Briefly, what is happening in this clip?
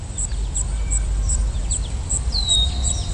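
Nature ambience fading in from silence: birds chirping.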